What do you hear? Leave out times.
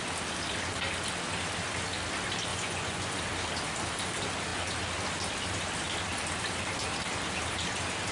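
Steady rain falling, an even hiss with individual drops tapping clearly here and there.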